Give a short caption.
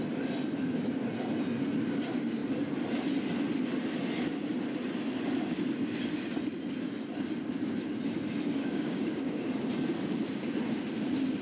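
Freight cars of a BNSF double-stack intermodal train rolling past: a loud, steady rolling noise of steel wheels on rail, with irregular clicks over rail joints and a faint high wheel squeal now and then.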